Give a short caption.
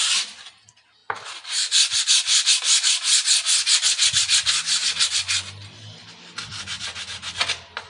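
Hand-sanding a varnished wooden panel door with a folded sheet of sandpaper: fast, even back-and-forth rasping strokes.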